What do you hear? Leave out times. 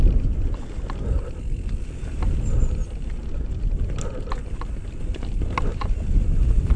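Mountain bike descending a rough dirt trail: tyre and wind rumble buffeting the microphone.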